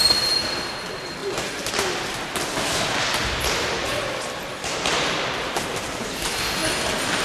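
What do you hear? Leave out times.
Boxing gloves landing in sparring: irregular thumps and slaps of punches on gloves and headgear, echoing in a large gym hall over background voices, with a few brief high squeaks.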